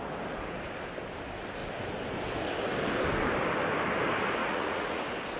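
Surf breaking on a sandy shore: a steady wash of small waves that swells louder about two and a half seconds in and then eases.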